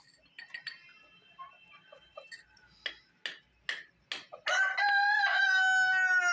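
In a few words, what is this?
rooster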